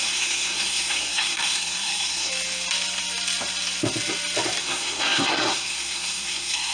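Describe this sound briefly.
Chopped onion and green bell pepper sizzling in butter in a nonstick skillet, with a wooden spatula tapping and scraping against the pan as the vegetables are pushed in and stirred.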